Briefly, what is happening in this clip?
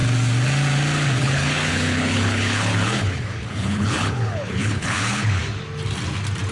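Monster truck engine revving hard and dropping back again and again as the truck drives around the arena.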